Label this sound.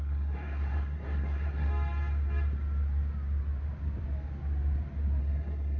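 car horn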